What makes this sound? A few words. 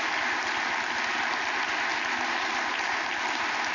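applause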